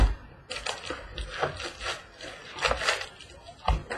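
A cardboard box of trading card packs being opened by hand and the wrapped packs pulled out and handled: a run of rustles, rips and knocks, the loudest right at the start.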